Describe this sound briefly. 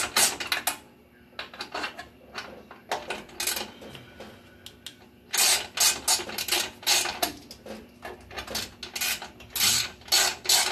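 Ratchet wrench clicking in several runs of fast, even clicks, with short pauses between runs, over a faint steady hum.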